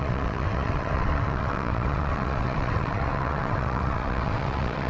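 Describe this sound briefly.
Steady low rumble of a car's road and engine noise heard from inside the cabin.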